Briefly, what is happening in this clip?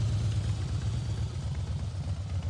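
2008 Harley-Davidson FXSTB Night Train's air-cooled Twin Cam 96B V-twin idling steadily.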